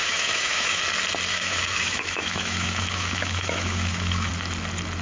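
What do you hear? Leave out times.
Hot tempering oil with mustard seeds, dried red chillies and curry leaves sizzling as it is poured into a pot of buttermilk curry.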